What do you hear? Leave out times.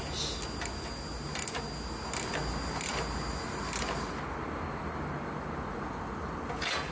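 Socket ratchet and spark plug socket working on a walk-behind cultivator's spark plug: scattered light metal clicks.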